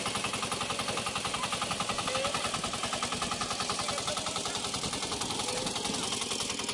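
Turtle tiller (floating paddy hand tractor) engine running steadily, with a rapid, even chugging of firing pulses.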